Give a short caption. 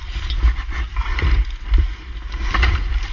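Heavy irregular rumble of movement and wind buffeting on a firefighter's helmet camera, with the hiss of fire hose nozzles spraying water on a grass fire and scattered knocks and crackles of footsteps on burnt grass.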